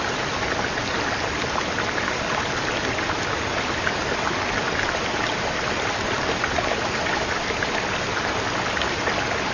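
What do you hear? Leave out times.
A mountain stream cascading over rocks and small waterfalls, a steady rush of water.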